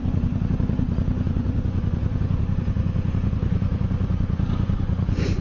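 Yamaha MT-07's parallel-twin engine, fitted with an aftermarket Arashi exhaust, running steadily at low revs, its pitch easing down slightly at first as the bike slows in traffic.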